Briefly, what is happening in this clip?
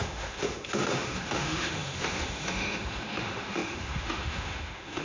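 Child's mini dirt bike rolling over concrete, with rattling, clicks and knocks.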